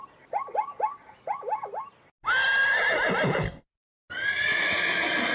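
Zebra barking calls, short falling yelps in quick groups of three, then two long loud whinnies. The first whinny wavers high and then drops away.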